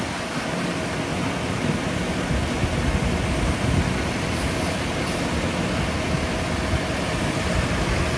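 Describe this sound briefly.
Diesel engine of a concrete mixer truck pulling away and driving past, a low rumble that grows steadily louder as it approaches.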